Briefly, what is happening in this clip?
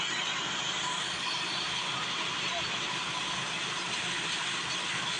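Small petrol engine on a portable rotary well-drilling rig running steadily, driving the drill pipe down through mud.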